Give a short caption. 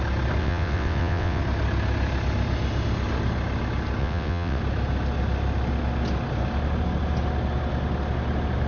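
2006 Case 430 skid steer loader's diesel engine running steadily as the machine drives on gravel and raises its loader bucket, with a few short clicks over it.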